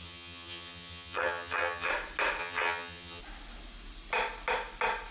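Chef's knife chopping mushrooms on a wooden cutting board: two runs of sharp knocks, about three a second, the first starting over half a second in, with a short pause between.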